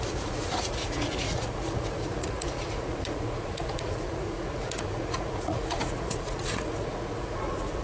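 Clear plastic clamshell packaging and a paper insert card handled: scattered light clicks and crinkles over a steady low hum, with one sharper click a little past the middle.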